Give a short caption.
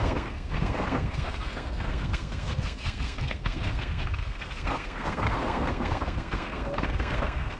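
Mountain bike descending a rough forest singletrack, heard from a helmet-mounted camera: a continuous low rumble of wind on the microphone and tyres on dirt, broken by frequent knocks and rattles from the trail.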